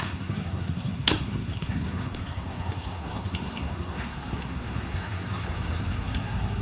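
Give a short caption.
Scattered sharp clicks of a knife and spoon against a bowl and utensils during food preparation, over a steady low hum.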